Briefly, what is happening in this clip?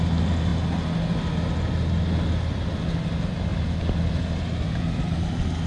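Kubota combine harvester's diesel engine running at a steady pitch as the machine harvests rice, a continuous low drone with the rattle of the machinery over it.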